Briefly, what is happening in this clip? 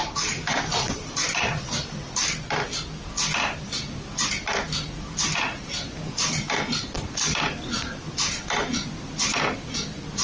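Wooden-gear wall clock ticking steadily.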